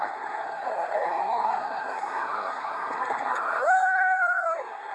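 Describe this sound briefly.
Baseball stadium crowd cheering and yelling as the wave sweeps through their section, the noise building across the seats.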